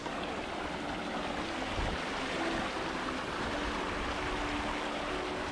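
Bamboo stalks creaking as they sway in the wind: faint, drawn-out low croaking tones that come and go over a steady rushing noise.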